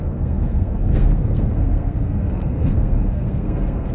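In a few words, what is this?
car interior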